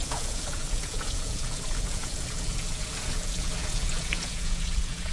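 Water sloshing and trickling against a small boat's hull on a choppy bay, with wind rumbling on the microphone.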